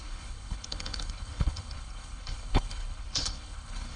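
Typing on a computer keyboard: a quick run of key clicks about a second in, scattered taps after, and one sharp, louder keystroke near the end.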